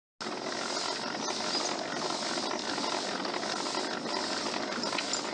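Steady rushing noise of a pedal-driven boat under way, its chain drive turning and water churning. It starts abruptly just after a cut, and a couple of sharp clicks come near the end.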